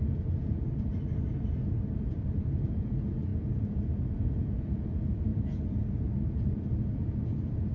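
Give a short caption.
Airbus A350-1000's Rolls-Royce Trent XWB engines running at low taxi power, heard from inside the cabin as a steady low rumble with a steady hum over it.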